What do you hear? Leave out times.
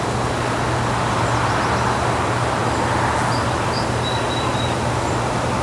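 Steady outdoor evening ambience: an even hiss over a low hum.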